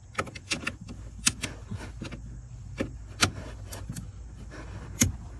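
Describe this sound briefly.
Irregular sharp metallic clicks and taps of a 10 mm socket and ratchet being fitted by feel onto the hidden nut behind a Nissan Maxima's accelerator pedal, over a steady low hum.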